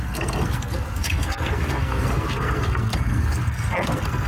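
A few faint clicks and small rattles of plastic as the stock headlight bulb is worked loose from its connector, over a steady low hum.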